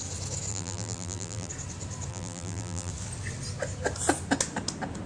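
Pet hedgehog huffing, a steady fast-fluttering hiss, with a few sharp clicks and knocks about three and a half to four and a half seconds in.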